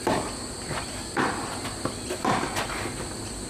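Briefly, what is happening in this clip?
Tennis balls struck by racquets and bouncing on the court during rallies.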